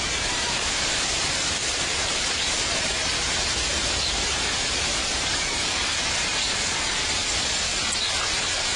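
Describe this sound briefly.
Steady rushing, hissing nature ambience like running water, with a few brief high ticks scattered through it.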